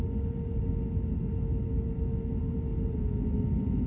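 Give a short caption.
Airliner cabin noise during taxi: the jet engines hum steadily at low power over a deep rumble, with a few held tones that shift slightly in pitch now and then.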